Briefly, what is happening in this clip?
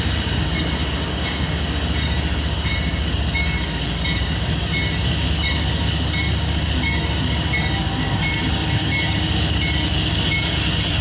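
Freight train's diesel locomotives approaching slowly, engines running with a steady low rumble that grows gradually louder as the train comes closer.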